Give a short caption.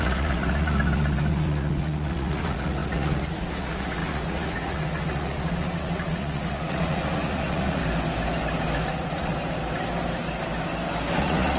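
Engines of WWII US half-tracks running at low speed as the vehicles drive past one after another, a steady low hum.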